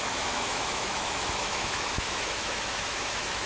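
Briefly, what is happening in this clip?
Water showering down like heavy rain from an evaporative condenser's coil bank and splashing into the flooded basin below.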